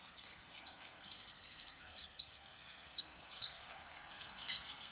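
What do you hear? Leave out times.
Dawn chorus of songbirds.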